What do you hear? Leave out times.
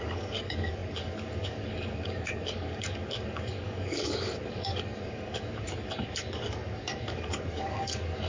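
Close-up eating sounds: a metal spoon clicking and scraping against a ceramic bowl, with chewing of spoonfuls of rice soaked in soup, over a steady low hum.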